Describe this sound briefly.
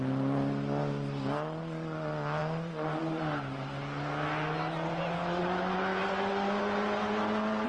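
Small group N racing hatchbacks (1300–1600 cc four-cylinders) driven hard up a hillclimb course, engine pitch repeatedly climbing and dropping with throttle and gear changes.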